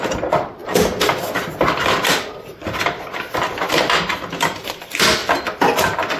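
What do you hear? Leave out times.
Irregular clicks, knocks and rustling as a grey ribbon cable and power leads are handled and tugged inside a metal desktop PC case.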